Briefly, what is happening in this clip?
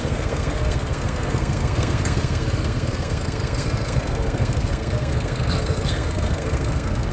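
Motorcycle engine running steadily at low revs, heard close up through a helmet-mounted camera.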